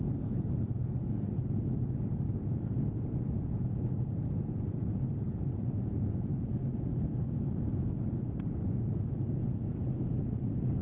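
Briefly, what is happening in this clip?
Jet airliner in cruise, heard inside the cabin: a steady low rumble of engines and airflow.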